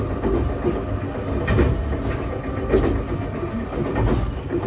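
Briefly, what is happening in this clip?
A Nagano Electric Railway 1000 series limited express (ex-Odakyu Romancecar) running along the line, heard from inside its front observation cabin. A steady low rumble of the running gear.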